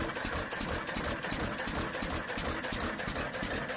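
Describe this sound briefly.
John Deere 1 1/2 hp Type E single-cylinder hit-and-miss engine, on battery and low-tension coil ignition, running steadily with an even run of exhaust beats, firing on almost every cycle.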